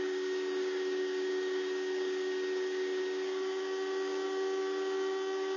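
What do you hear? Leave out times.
Cooling fans on an Antminer S9 hashboard test bench running: a steady whine of several tones over the hiss of moving air.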